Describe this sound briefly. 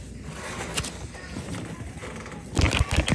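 Handling noise on the recording device.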